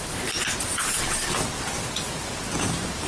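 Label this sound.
vise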